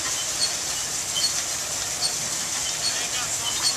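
Large stationary engine with twin heavy flywheels running, beating regularly a little more than once a second, over a steady hiss of escaping steam.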